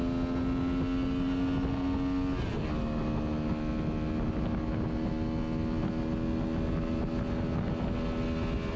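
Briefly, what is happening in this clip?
125cc motorcycle engine running under way, with wind rushing over the action camera's microphone.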